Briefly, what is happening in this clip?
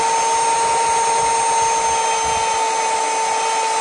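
Bosch belt sander switched on and running steadily, a constant motor whine over the hiss of the abrasive belt as an axe blade is held flat against it to sharpen the edge.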